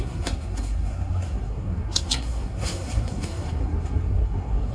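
Stitches of a blazer's lining seam being snipped with small scissors and pulled open: a few faint, scattered sharp snips and clicks with light rustling of the lining fabric.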